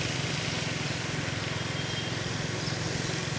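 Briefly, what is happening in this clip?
Steady running hum of a small vehicle engine while riding along a road, with wind and road noise over it.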